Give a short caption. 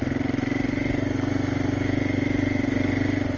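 ATV (quad) engine running steadily while the quad rolls along a grassy dirt trail, with no revving or changes in speed.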